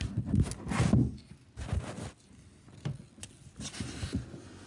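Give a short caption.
Handling noise on a desk close to the microphone: scattered knocks and scrapes as things are picked up and set down.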